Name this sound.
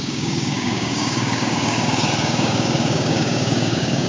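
engine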